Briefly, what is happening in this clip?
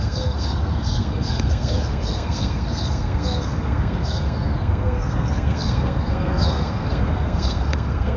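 Small birds chirping in quick high series.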